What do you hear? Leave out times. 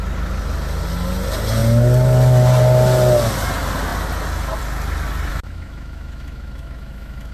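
Engines of off-road 4x4s, a Suzuki Vitara and a Toyota Land Cruiser, idling and revving in bursts as they work along a muddy trail.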